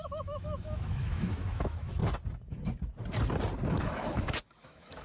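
A person's rapid, wavering yell, then a car crash: loud rumbling and scraping with several hard bangs as the car tumbles, cut off suddenly near the end.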